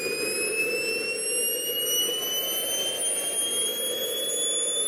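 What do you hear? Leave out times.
Kingtech K-210 G4 model jet turbine spooling up through its automatic start sequence: a high whine climbs steadily in pitch over a rushing roar.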